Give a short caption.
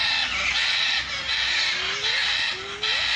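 Loud, harsh bird squawks, one after another with short breaks, and a few faint short rising chirps underneath.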